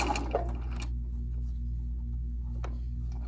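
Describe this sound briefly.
Electric sewing machine stitching a seam through pieces of quilting fabric, a rapid run of needle strokes.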